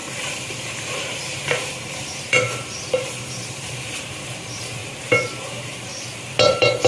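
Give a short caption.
Spatula stirring and scraping scrambled egg khagina in a metal pot, knocking against the pot's side with a ringing clink.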